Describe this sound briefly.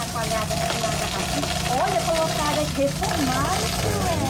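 Water pouring steadily from an outdoor stone shower spout and splashing onto a slatted wooden mat below.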